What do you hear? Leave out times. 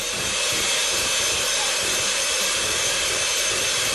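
Electric hand mixer running steadily, its beaters creaming butter and powdered sugar in a glass bowl.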